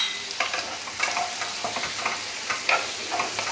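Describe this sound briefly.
Chopped onion, capsicum and green chillies sizzling in hot oil in a nonstick kadai while a wooden spatula stirs them, scraping against the pan again and again.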